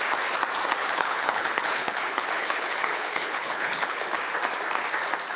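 A congregation applauding steadily, dense overlapping hand claps.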